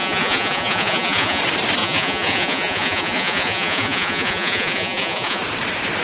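Steady rushing hiss of water, even throughout, with nothing standing out above it.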